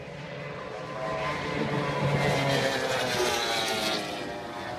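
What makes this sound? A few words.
powerboat engine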